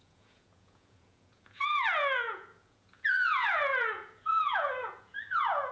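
A hunter's elk call blown four times in cow-elk mews, each a short nasal call that slides down in pitch, spaced about a second apart.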